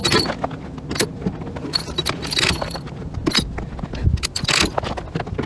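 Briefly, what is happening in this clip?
Metal clinks and clacks of an A-Star helicopter's cargo hook and the long line's steel fittings being handled, an irregular string of sharp jangling clicks while the hook's release is tested.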